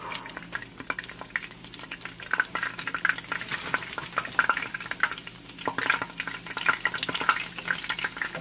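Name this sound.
frying food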